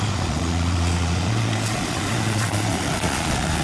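York central air conditioner's outdoor condenser unit running with a steady low hum. Two short sharp clicks about half a second apart come near the end.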